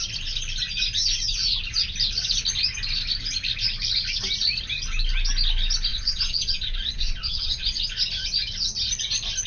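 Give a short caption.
Caged European greenfinches twittering and chirping continuously, a dense run of quick high chirps with no pause.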